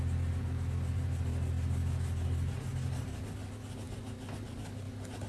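A crayon rubbing back and forth on paper in repeated coloring strokes. A low steady hum sits under it and drops away about two and a half seconds in.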